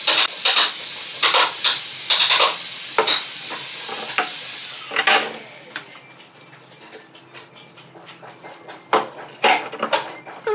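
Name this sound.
wooden boards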